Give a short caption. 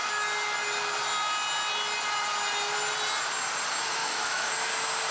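Electric router running with a steady high whine, its bit cutting along the edge of a wooden board with a rough rasping noise.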